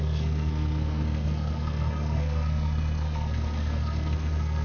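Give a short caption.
Telehandler's diesel engine idling steadily close by, a constant low-pitched running note that does not rise or fall.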